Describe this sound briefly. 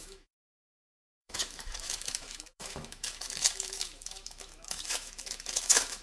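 Foil trading-card pack wrapper crinkling and tearing as it is opened by hand.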